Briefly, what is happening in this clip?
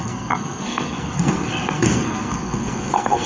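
Bare feet shuffling and tapping on a foam training mat during shadowboxing, in scattered light taps.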